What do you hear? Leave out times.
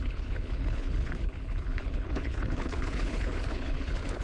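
Wind buffeting an action camera's microphone while a mountain bike rolls along a dirt trail: a steady rushing rumble with scattered rattles and clicks from the bike.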